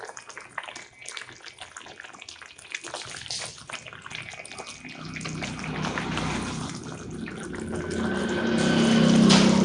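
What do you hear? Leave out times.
Coconut-milk tauco gravy with fish bubbling at a simmer in a wok.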